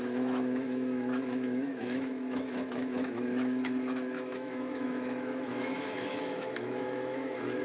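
A steady machine drone holding one pitch throughout, with scattered metallic clicks and clinks of hand tools, pliers working on a motorcycle's rear suspension linkage.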